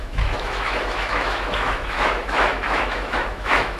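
Audience applauding, the clapping starting about half a second in.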